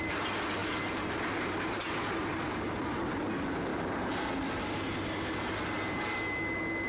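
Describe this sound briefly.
Steady industrial running noise from a steel-bar induction heating and roller-conveyor line.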